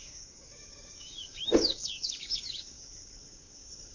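A songbird sings a short run of quick, high, down-slurred notes in the middle, over a steady high hiss. A brief sharp sound, the loudest moment, comes just as the notes begin.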